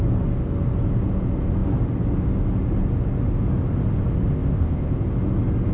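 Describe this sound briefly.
Cabin sound of a Tata Punch cruising at high speed in fourth gear: its 1.2-litre naturally aspirated petrol engine drones steadily under a dense rumble of road and wind noise.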